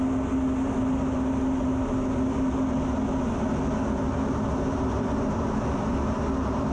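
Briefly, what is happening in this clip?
F-16 cockpit noise in flight: a steady roar of engine and rushing air with a steady low hum.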